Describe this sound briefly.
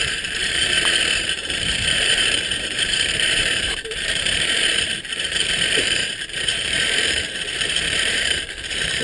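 Zip-line trolley pulleys rolling along the steel cable with a steady whirring hiss as the stalled rider is hauled in to the platform.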